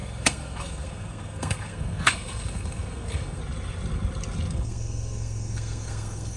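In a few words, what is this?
car tyre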